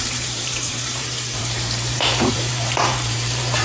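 Green beans frying in hot oil in a skillet, with pork chops searing on a stovetop grill pan: a steady sizzle. Three sharp clicks come about a second apart in the second half.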